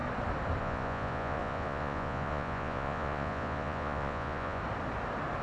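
Steady, even outdoor rushing noise with no distinct events in it.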